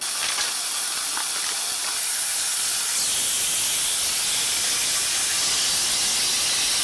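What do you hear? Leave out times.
Dumplings frying in hot oil in a pan, sizzling with a loud, steady hiss.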